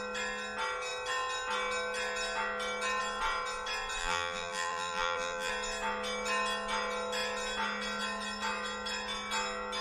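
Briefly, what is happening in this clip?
Church bells ringing in a rapid peal: many bells struck quickly over a steady low hum of deeper bells.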